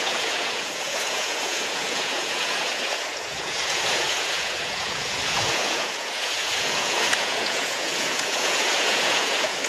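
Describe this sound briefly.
Small waves breaking and washing up on a sandy beach, a steady hiss of surf that swells and ebbs, with wind gusting on the microphone now and then.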